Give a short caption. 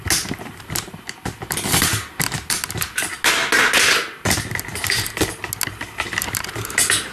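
Irregular clicks, knocks and rustling close to the microphone: handling and movement noise from someone moving among metal racking with a camera in hand.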